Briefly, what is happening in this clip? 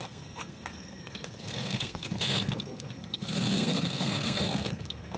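Hand-cranked rotary drum grater shredding a carrot: a rasping scrape of carrot against the turning grating drum, coming in spells.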